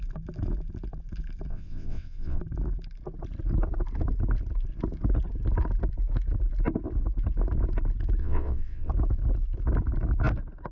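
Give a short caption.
Underwater sound through an action camera's housing as a spearfisher swims: a low rush of water with a dense, irregular crackle of clicks throughout.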